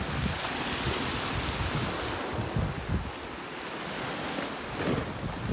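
Sea waves washing onto the shore, with wind buffeting the microphone in uneven gusts.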